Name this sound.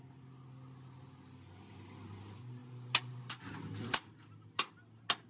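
hammer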